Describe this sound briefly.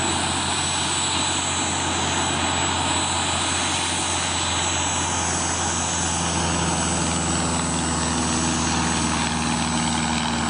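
Boeing CH-47 Chinook's twin turboshaft engines running on the ground with the rotors turning: a steady turbine whine with high tones over a dense rushing noise.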